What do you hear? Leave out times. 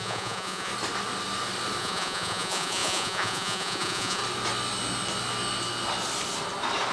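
Steady hum and hiss of running laboratory equipment, with a couple of sharp clicks.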